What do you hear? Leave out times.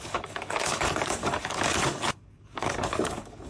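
Takeaway food packaging being handled: crinkling and crackling of bags and plastic containers with clicks.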